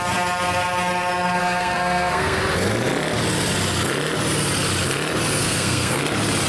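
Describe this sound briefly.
Heavy truck diesel engines running and revving.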